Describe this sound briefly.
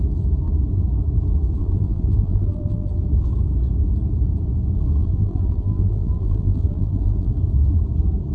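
Steady low rumble in the cabin of an Airbus A330 taxiing on the ground.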